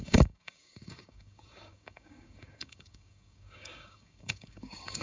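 Handling noise on the recording phone: two loud knocks in quick succession as it is moved and set down, then faint scattered clicks and rustling, with a few sharper clicks near the end.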